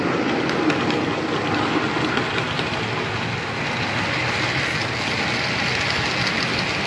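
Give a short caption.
Model trains running on a layout: the steady rolling whir of small electric locomotive motors and wheels on the track, with scattered clicks as the cars pass over rail joints and turnouts.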